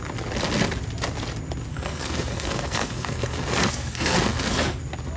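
Bags rustling and crinkling as they are handled, in a string of irregular short rustles, over a steady low hum.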